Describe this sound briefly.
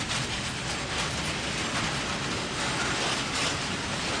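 A Bombardier TRAXX class 186 electric locomotive approaches with a steady whine.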